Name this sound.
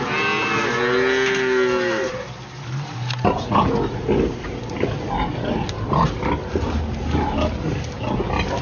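calf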